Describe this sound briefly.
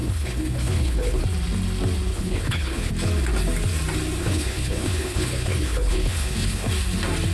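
Chopped onion with tomato ketchup sizzling in hot oil in a pan as it is stirred, a steady frying hiss with a few sharp clicks.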